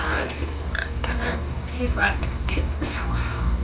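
Soft whispered speech in short fragments over a low steady hum.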